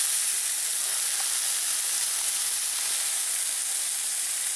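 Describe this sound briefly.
Swordfish steaks sizzling on an electric grill plate, a steady hiss as the dry side of the plate browns the fish.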